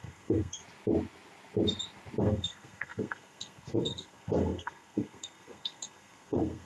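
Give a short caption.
Dry-erase marker writing on a whiteboard.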